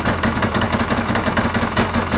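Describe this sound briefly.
Snowmobile being cold-started in minus-30 weather. Scattered knocks and clicks sound over a low steady hum.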